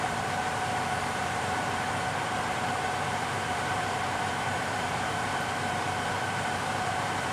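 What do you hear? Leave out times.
Steady drone of fire-rescue machinery running at a fire scene, with a constant whine over a low rumble.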